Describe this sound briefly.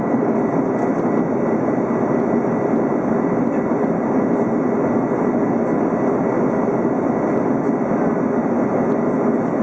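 Steady in-flight cabin noise of an Airbus A330: the hiss of engines and rushing air as heard inside the cabin at a window seat, even and unbroken, with a faint high steady whine over it.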